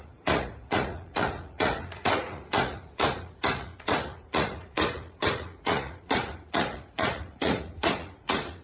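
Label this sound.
hammer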